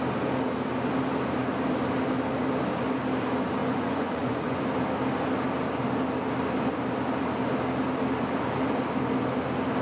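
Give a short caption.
Stationary locomotive with its machinery running, heard from beneath the underframe: a loud, steady hum under an even hiss.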